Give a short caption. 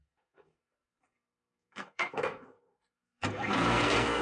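Metal clanks as the door of a cabinet parts washer is swung shut and latched.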